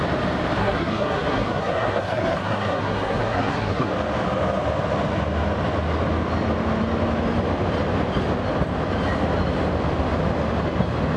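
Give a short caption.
Renfe AVE high-speed train pulling slowly out of the station, its carriages rolling past with a steady rumble and hum.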